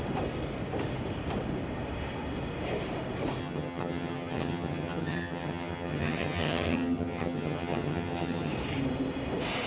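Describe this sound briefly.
Freight train of oil tank wagons rolling past at close range, its wheels clattering steadily over the rail joints.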